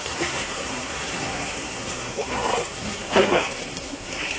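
Sea water lapping and swishing against the boat, with a short splash about two and a half seconds in and a louder one about three and a half seconds in, as fish stir the surface.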